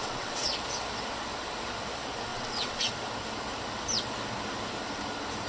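House sparrows chirping around a seed feeder: a few short, high chirps, each falling in pitch, scattered through, over a steady background hiss.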